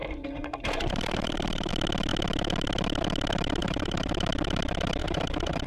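Loud, rapidly pulsing engine-like buzz from an amplified DIY bicycle instrument. It starts abruptly about a second in, and a steady high whine rides above it shortly after.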